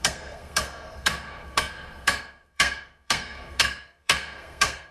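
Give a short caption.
Propane torch hissing as it heats a quarter-inch A36 steel plate clamped in a vise.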